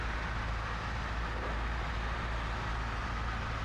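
Steady drone of a single-engine Cessna's engine and propeller with rushing airflow, heard inside the cockpit in flight on final approach.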